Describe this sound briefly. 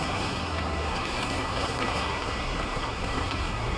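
A 2010 Jeep Liberty's 3.7-litre V6 running at low speed as it pulls a small camper trailer slowly across a dirt campsite, a steady low rumble under an even hiss.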